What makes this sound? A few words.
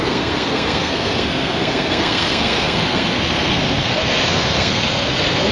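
floodwater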